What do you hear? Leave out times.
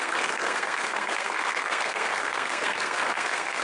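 Audience applauding: many hands clapping together in a steady, dense clatter.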